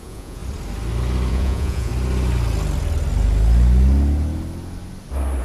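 Vintage convertible car's engine accelerating, its pitch climbing, dropping once at a gear change, then climbing again, loudest a little before three and a half seconds in. Near the end it switches suddenly to a steady low rumble.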